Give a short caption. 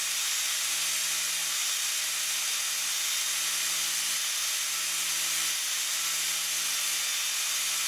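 Steel parts being handled.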